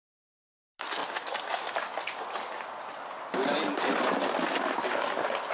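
Silent for the first second, then running footsteps crunching through dry leaf litter and snapping twigs. About three and a half seconds in the footsteps get louder and closer.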